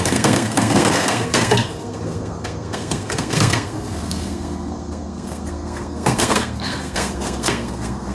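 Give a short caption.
Scissors cutting through packing tape on a cardboard box, with irregular sharp clicks, scrapes and cardboard crackling.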